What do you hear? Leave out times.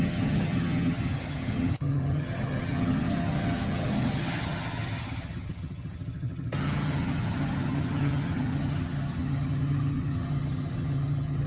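ATV engine revving up and down again and again as the quad churns through mud.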